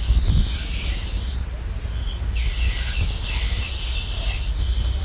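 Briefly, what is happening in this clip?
Gas torch flame hissing steadily with a low rumble as it heats a rebar butt joint to welding heat, about 1200–1300 °C, for a gas pressure weld.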